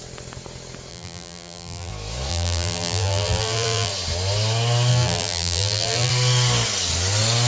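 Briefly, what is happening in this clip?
Chainsaw cutting timber.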